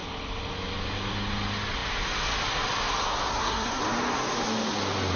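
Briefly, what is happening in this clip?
Abarth 500C's turbocharged 1.4 T-Jet four-cylinder engine running at speed, with its pitch stepping up and down a few times, over steady tyre hiss on a wet road.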